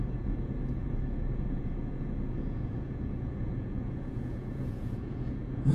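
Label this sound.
car interior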